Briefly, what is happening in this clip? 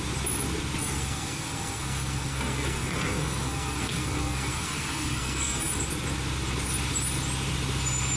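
CAT 307E2 mini excavator's diesel engine running steadily while digging, its note shifting a little as the hydraulics work. A few sharp knocks and clanks from the digging stand out.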